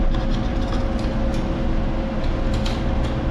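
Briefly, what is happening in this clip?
ATM card reader taking in a chip bank card: a series of short mechanical clicks over the machine's steady hum, which carries one constant tone.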